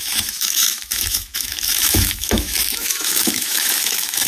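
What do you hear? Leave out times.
Plastic Priority Mail shipping bag crinkling and rustling steadily as it is handled and worked open, with a few dull bumps.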